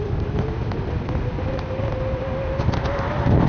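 Electric bicycle being ridden: a steady, slightly wavering whine from its motor over low wind and road rumble, with a bump near the end.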